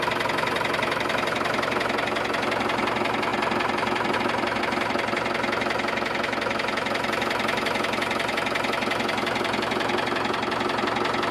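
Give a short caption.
1977 SAME Saturno 80 tractor's air-cooled diesel engine idling steadily.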